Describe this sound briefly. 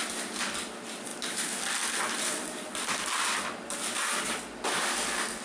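Litter scoop stirring and scraping through pebbly cat litter mixed with cassava flour in a plastic litter tray. It makes an irregular run of gritty rustling and scraping strokes.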